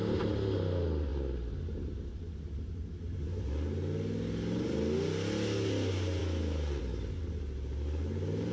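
2000 Dodge Ram pickup's engine heard at its Magnaflow tailpipe, revved up and let fall back to idle. It drops from a rev at the start, idles, swells to a peak about two thirds of the way in, falls again, and starts to climb once more near the end.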